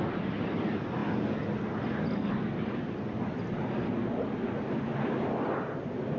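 Jet noise from an F-15J Eagle's twin F100 turbofan engines as the fighter flies past overhead: a loud, steady, rough rush of engine noise that swells slightly and eases a little near the end.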